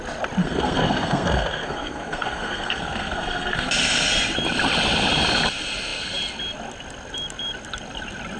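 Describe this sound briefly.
Scuba diver breathing through a regulator underwater.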